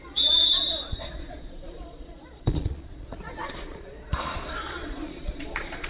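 A referee's pea whistle blows one short, high blast, restarting play with the ball at rest, and about two seconds later a football is kicked with a single sharp thud.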